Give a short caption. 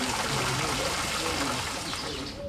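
Fountain jet splashing into its basin, a steady hiss of falling water.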